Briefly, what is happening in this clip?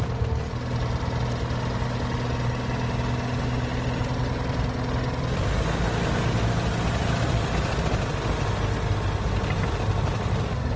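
Jabiru 170 light aircraft's four-cylinder engine and propeller running at low power while taxiing on a dirt airstrip, heard inside the cabin.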